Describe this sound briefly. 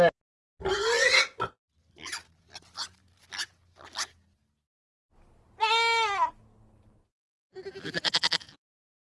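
Animal calls one after another.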